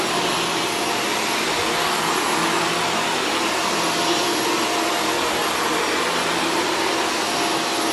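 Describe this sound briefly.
Upright vacuum cleaner running steadily as it is pushed back and forth over carpet, its motor giving a constant whine.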